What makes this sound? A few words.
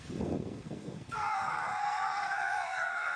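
man screaming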